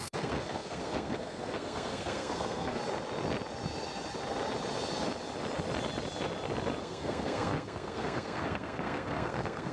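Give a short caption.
Boeing 757 airliner's twin jet engines running as it taxis: a steady rush with a high whine over it that shifts slightly in pitch.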